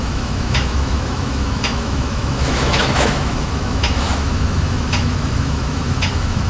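Wall clock ticking steadily, about one tick a second. About two and a half seconds in, a changing-room curtain is drawn back with a brief swish and a short metallic scrape.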